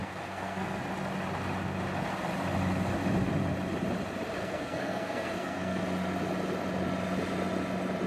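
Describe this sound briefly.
Rice combine harvester running steadily, its diesel engine droning under the wide mechanical noise of the machine.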